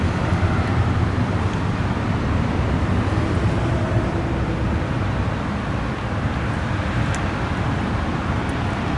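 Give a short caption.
Steady low hum of a car engine idling.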